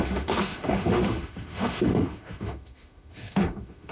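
Cardboard sneaker boxes being handled on a wooden table: a scraping rustle as a box slides into place, then a few soft thumps as the box and a sneaker are set down, the sharpest about three and a half seconds in.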